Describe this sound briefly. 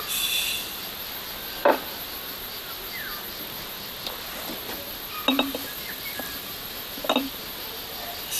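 Sugar and fruit being handled in large glass jars.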